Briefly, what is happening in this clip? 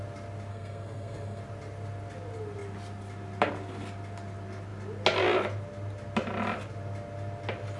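A metal spoon scraping and knocking against the mixing bowl while the last of the batter is emptied into a tube cake pan.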